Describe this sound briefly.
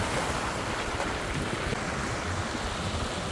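A steady, even rush of heavy rain and water on a wet road, with wind buffeting the microphone.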